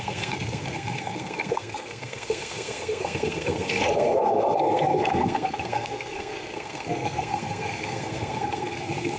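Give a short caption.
Scuba regulator breathing underwater: bubbling rushes of exhaled air.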